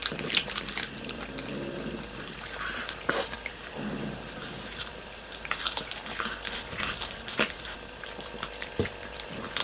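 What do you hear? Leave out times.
Cats chewing raw crucian carp and fish guts from a plate: faint, scattered wet crunches and small clicks of teeth on fish.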